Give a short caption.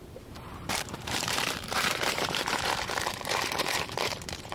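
Crinkling and rustling of a foil-lined package being handled and folded up. A few light clicks come first.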